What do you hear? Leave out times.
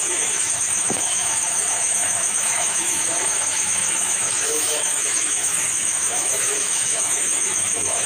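Steady, high-pitched insect trill, like a cricket chorus, with a faint hiss beneath it.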